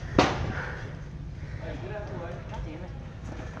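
A sharp knock about half a second in, then a steady low rumble of longboard wheels rolling over a smooth, hard store floor, with faint voices behind it.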